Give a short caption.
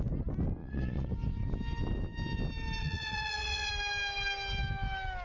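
Weston Tigershark RC plane's Scorpion 3026 brushless electric motor and 8x6 propeller whining overhead.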